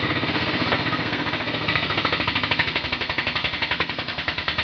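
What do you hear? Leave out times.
Engine of a jeep-mounted mobile sawmill running steadily with a rapid, even knocking beat.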